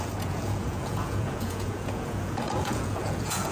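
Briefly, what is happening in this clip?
Metal tongs and utensils clinking against stainless steel pots and bowls: a few sharp clinks, spread out, over a steady low kitchen hum.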